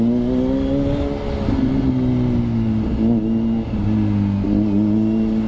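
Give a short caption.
Kawasaki Z H2's supercharged inline-four running through an aftermarket Villain exhaust while riding.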